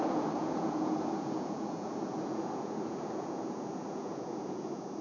West Loop, Chicago, IL, USA - buzzzzz
High pitched buzz from meter in front of building Green Line train above.